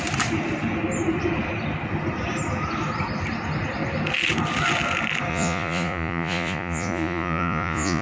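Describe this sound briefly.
Outdoor background with a steady low noise and small birds chirping on and off in short high notes.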